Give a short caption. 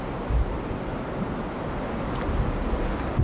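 River current rushing and splashing around inner tubes, with wind buffeting the microphone.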